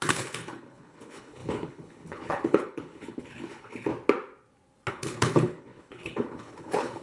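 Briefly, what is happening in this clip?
Cardboard router box and packaging being handled: irregular rustling, sliding and knocking of the lid, cardboard inserts and bagged accessories, in bursts with short pauses.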